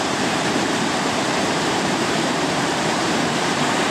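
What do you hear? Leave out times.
Steady rush of fast-flowing river water, an even unbroken noise.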